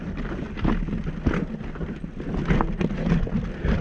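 Mountain bike rattling over loose stone slabs, with irregular sharp knocks as the wheels and frame hit rocks.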